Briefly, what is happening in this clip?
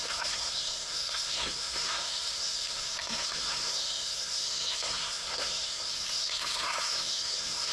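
Moving kayak running through a shallow river riffle: a steady rush of water around the hull, with scattered short splashes and knocks from paddling.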